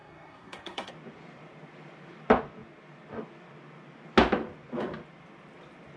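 Glass canning jars handled and set down on a cutting board: a few light ticks of a utensil against glass about half a second in, then two sharp knocks about two and a half and four and a half seconds in, with smaller clinks after each.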